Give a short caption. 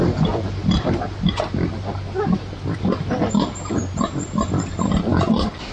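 Black pigs grunting, a sow with her young piglets.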